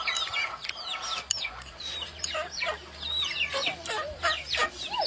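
Several chickens clucking and calling, short calls overlapping several times a second, most falling in pitch.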